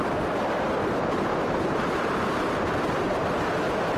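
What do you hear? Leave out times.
Steady rushing wind and road noise on the microphone of a camera mounted on a moving Qulbix Raptor electric bike, with no speech and no distinct engine note.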